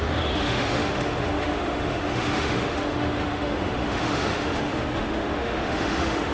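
Steady hum of running industrial machinery, with a low steady tone under a broad mechanical rush.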